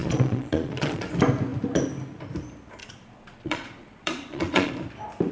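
Ratchet wrench turning the forcing screw of a coil spring compressor on a car strut, backing it off once the spring tension is off. It makes irregular clicks and metallic knocks and clinks as the tool and compressor hooks are handled.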